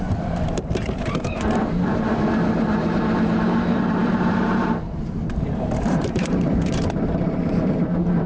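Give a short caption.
Car engines revving hard through gear changes, heard from inside a moving car's cabin. The engine note steps up and down in pitch.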